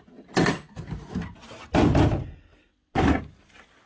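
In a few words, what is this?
demolition hammer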